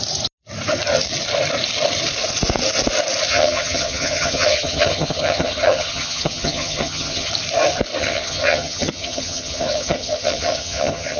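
Sliced onions and whole spices sizzling and crackling in hot oil, stirred with a wooden spatula: the onions are being fried golden brown. The sound cuts out briefly about half a second in.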